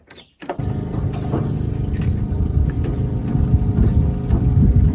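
A few metal clicks from a wrench on a combine sprocket nut. Then, abruptly, a steady engine runs with scattered knocks over it.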